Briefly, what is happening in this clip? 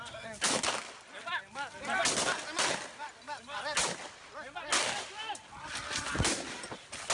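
Police pistol shots, about ten single shots at uneven intervals, the first fired with the pistol pointed into the air as a warning. Men's voices shout between the shots.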